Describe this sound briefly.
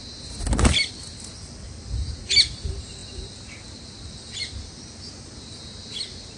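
Bulbuls chirping, short scattered calls over a steady high-pitched hiss.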